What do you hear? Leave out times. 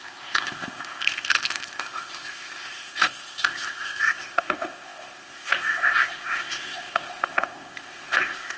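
Kitchen knife cutting cucumber on a wooden chopping board.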